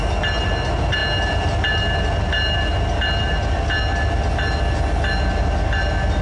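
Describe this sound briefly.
Diesel freight train approaching and passing.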